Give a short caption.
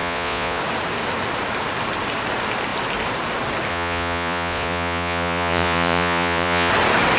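Heavy rain pouring down steadily.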